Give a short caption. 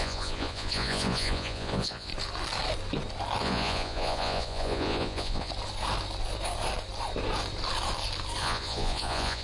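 Chunks of freezer frost being bitten and chewed: a continuous run of crisp crunches and crackles.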